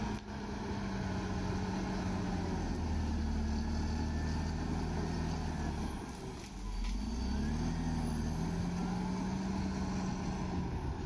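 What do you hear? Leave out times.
Caterpillar D7 crawler dozer's diesel engine working under load as the blade pushes earth and brush. Its pitch sags and recovers several times, with a high whine over the engine.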